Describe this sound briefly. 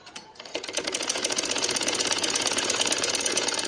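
Sewing machine stitching: a few slow, separate stitches first.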